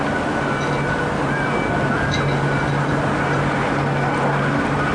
South Quay, Douglas, Isle of Man - Douglas Harbour - Far End of South Quay
Seagulls, crows, a couple of small fishing boats creating small swell against harbour wall, clinking of rigging against masts of a few small yachts, distant chatter, car passing behind, hedge trimmer.
Recorded on a Roland R-26 using the inbuilt Omni and X-Y microphones. 10/08/2021
Middle, Isle of Man, 10 August, 15:17